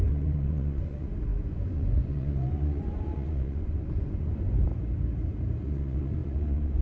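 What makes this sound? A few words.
car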